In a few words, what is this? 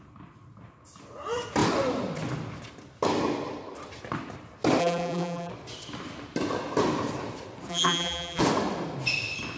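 tennis ball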